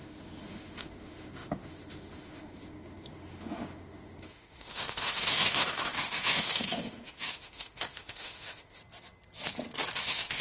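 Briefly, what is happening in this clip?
A sticky burger mixture being kneaded by hand in a stainless-steel bowl: faint soft squishes and small clicks over a low steady hum.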